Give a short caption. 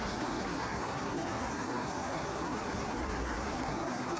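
Steady hiss of rain falling, with a low, fluctuating rumble of wind on the microphone.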